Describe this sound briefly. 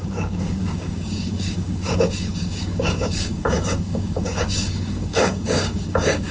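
Pencil scratching on paper in quick, irregular sketching strokes, faint throughout.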